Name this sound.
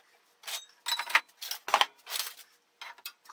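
scrap metal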